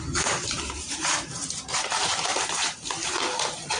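Packaging crinkling and rustling as it is handled and opened, with a sharp click a little under half a second in.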